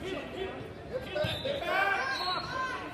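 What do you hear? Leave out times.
Voices of coaches and spectators shouting and talking in a large gym.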